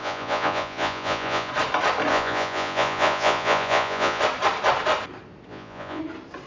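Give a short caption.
A carrot being grated on a stainless steel box grater standing on a wooden cutting board: quick, even scraping strokes.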